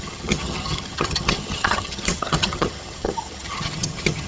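Irregular light clicks and taps of a T8 Torx screwdriver and fingers working the display hinge screws on a MacBook Pro's aluminium case.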